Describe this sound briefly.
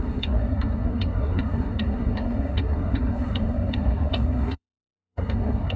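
Semi-truck diesel engine running at idle inside the cab as the rig creeps forward.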